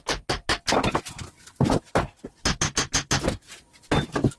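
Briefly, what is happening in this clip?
Axe chopping and splitting short logs into kindling.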